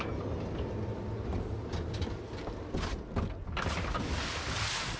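Log flume boat rumbling along its track with scattered clicks and knocks, then entering the water channel about three and a half seconds in with a sudden rushing splash that peaks a second later.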